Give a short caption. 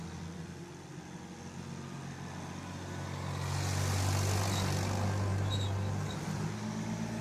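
Türk Fiat 480 tractor's diesel engine running at low revs.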